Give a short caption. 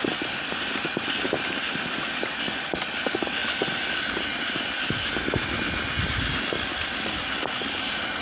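Electric motor of an HPI Wheely King radio-controlled truck running as it drives and plows through snow: a thin, steady whine over a noisy bed, with scattered short crunches and clicks throughout.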